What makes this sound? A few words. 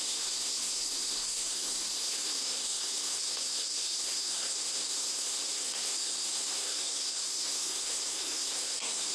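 deep fryer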